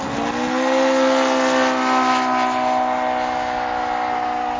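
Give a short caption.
ASP 400 radial engine of a large radio-controlled F4U Corsair model, running in flight as the plane passes overhead.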